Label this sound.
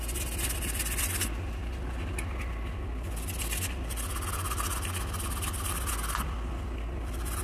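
hand scraping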